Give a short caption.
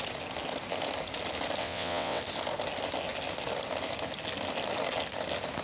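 Rain pattering steadily close to the microphone, a dense run of small ticks.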